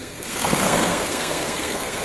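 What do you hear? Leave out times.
Small sea waves lapping and washing up a sandy beach, a steady wash that swells and fades.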